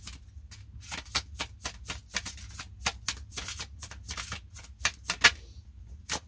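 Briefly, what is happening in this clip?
A tarot deck being shuffled by hand.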